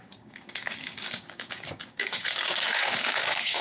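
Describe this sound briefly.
Wrapper of a hockey trading card pack crinkling as it is handled and opened.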